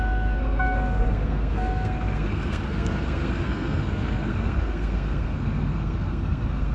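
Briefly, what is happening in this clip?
Ford F-450 Super Duty work truck's engine idling steadily.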